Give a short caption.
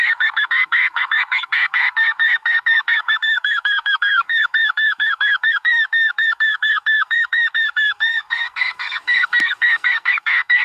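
Predator call playing a rapid, continuous pulsed distress sound to lure a coyote in. It starts suddenly and repeats without a break.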